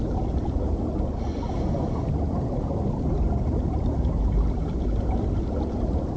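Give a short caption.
Underwater ambience: a steady low rumble and wash of water.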